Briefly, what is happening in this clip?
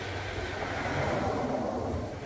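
Passenger train heard from inside a third-class carriage.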